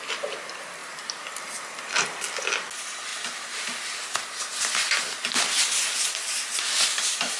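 Socks being pulled on by hand: soft, faint fabric rustling and brushing with small clicks and scuffs, thickest in the second half.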